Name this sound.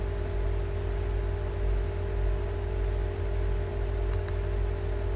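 background hum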